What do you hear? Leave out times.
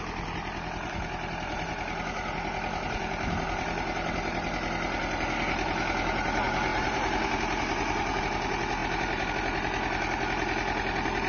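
A farm tractor's engine runs steadily under load as it pulls a potato lifter through the soil, digging up a row of sweet potatoes.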